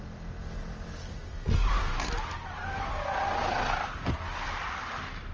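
Car engine running hard with a heavy thud about one and a half seconds in, then tyres squealing as the car skids, with another sharp knock in the middle of the squeal.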